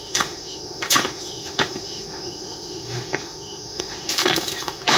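Steady high-pitched insect trilling, over which hoe blades strike the soil in a series of dull thuds about a second apart, the loudest two near the end.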